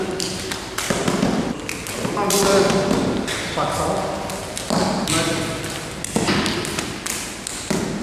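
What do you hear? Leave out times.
A man talking, with scattered sharp taps and thuds from the arm contact and footwork of a Wing Tsun blocking drill on a wooden floor.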